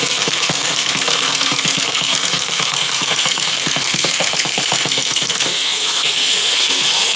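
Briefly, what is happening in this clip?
Wind-up toys (a walking robot and chattering teeth) running across a tabletop, their clockwork motors whirring with a fast, even rattle of clicks and plastic feet tapping.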